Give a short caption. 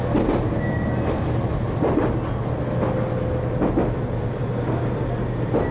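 JR Kyushu 813 series electric train running, heard from inside the car: a steady low hum with wheel clicks over rail joints at irregular intervals. A faint whine slowly falls in pitch as the train slows toward a station.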